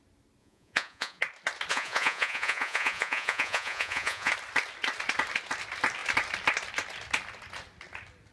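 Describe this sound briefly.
Theatre audience applauding.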